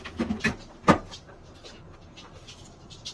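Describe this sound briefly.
Clicks and knocks of a humidifier's stainless steel water bowl and plastic body being handled and fitted together.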